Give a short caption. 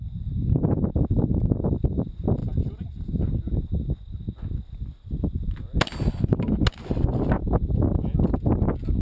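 Shotgun reports at a clay-target range: about eight sharp shots.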